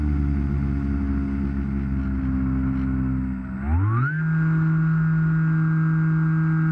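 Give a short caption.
Electric motor and propeller of a Skywalker model plane whining under throttle.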